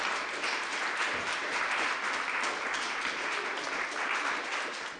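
Audience applauding, the clapping ending abruptly near the end.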